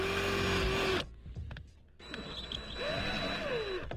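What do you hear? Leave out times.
Electric drill-driver with a Phillips bit driving a self-tapping screw up into a pilot hole.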